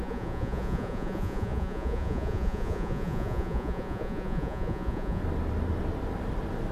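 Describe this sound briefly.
A car driving along a city street.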